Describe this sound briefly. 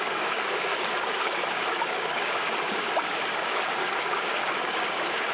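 Shallow stream water running fast over rock, a steady unbroken rushing flow with a few brief louder spots.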